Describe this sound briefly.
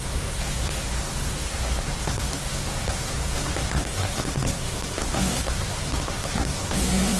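Steady static hiss with a low hum underneath and scattered faint clicks.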